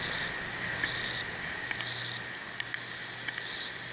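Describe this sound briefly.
Insect stridulation.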